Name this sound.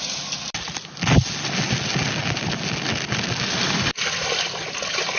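water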